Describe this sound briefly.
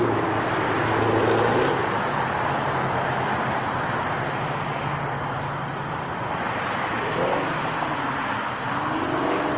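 Steady freeway traffic noise with the low, even hum of an idling engine underneath.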